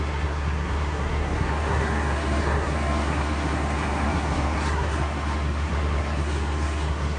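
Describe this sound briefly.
Construction site noise: a steady low drone of running heavy equipment, with scattered knocks and clicks and faint voices.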